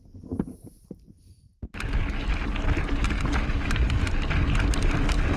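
Mountain bike ridden fast over a rocky trail: wind buffeting the microphone with a heavy rumble and many sharp rattling clicks from the bike on the rocks. It starts abruptly about one and a half seconds in, after a quieter stretch of soft knocks.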